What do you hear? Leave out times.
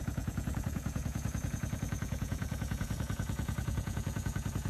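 1971 Honda CB450's air-cooled double-overhead-cam parallel-twin engine idling steadily through its twin chrome exhausts.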